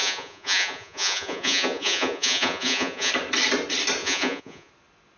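Hand ratchet wrench being worked back and forth on the engine-mount adjusting bolt, a rasping ratchet stroke about twice a second, about a dozen in all, stopping a little before the end, tensioning the V-belt by sliding the engine back.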